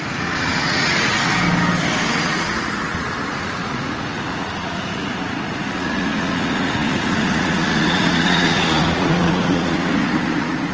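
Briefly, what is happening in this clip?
Boeing 737-800's CFM56-7B turbofan engines running at taxi power: a steady jet roar with a high whine, swelling and easing several times as the airliner taxis.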